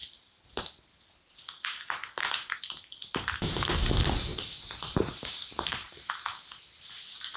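Shaving cream foam on a microphone, giving quiet, irregular crackles and pops as it is handled, with a denser patch of crackling about three and a half seconds in.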